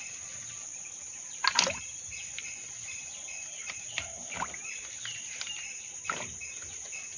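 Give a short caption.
Outdoor insect ambience: a steady high-pitched insect drone with rapid trains of chirping.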